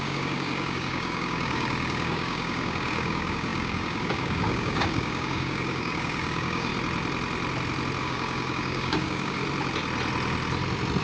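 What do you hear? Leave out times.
JCB 3DX backhoe loader's diesel engine running as the backhoe arm digs and swings.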